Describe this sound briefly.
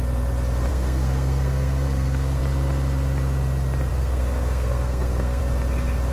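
Single-engine aerobatic plane's piston engine and propeller running at taxi power, heard loud from inside the closed cockpit. The steady drone shifts slightly in pitch several times.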